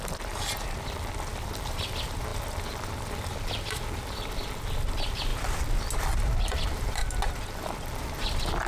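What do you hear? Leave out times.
Aluminium pot of chicken and cabbage simmering with a steady hiss, while metal tongs click and knock against the pot many times.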